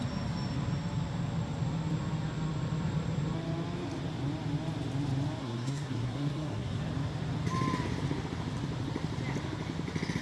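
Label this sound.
vehicle engine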